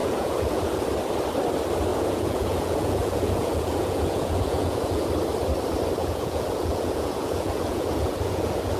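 Ocean surf washing steadily onto the beach, with a low wind rumble on the microphone.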